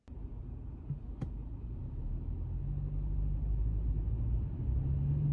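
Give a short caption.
Inside a moving car's cabin.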